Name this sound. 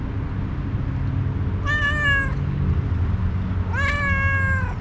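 cat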